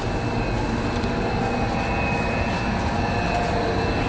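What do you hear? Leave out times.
Steady running noise of an intercity passenger train, heard from inside a first-class compartment coach.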